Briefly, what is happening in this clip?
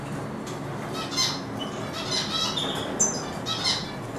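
Eurasian siskins chirping and twittering.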